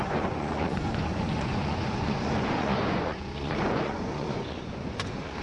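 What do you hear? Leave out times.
Sodi go-kart engine running hard at speed, with wind buffeting the onboard microphone; the engine note drops away briefly a few times.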